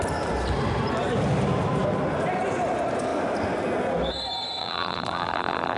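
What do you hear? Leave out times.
Futsal ball being kicked and bouncing on an indoor court, with players shouting, all echoing in a large hall.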